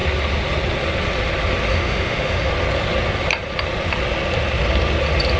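Ground beef sizzling as it browns in oil in a pressure-cooker pot on a gas burner: a steady hiss with a low hum under it. Two light clicks come a little over halfway through.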